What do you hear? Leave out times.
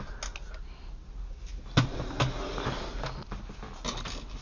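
Small plastic Lego bricks clicking and rattling as pieces are picked out and pressed onto a model.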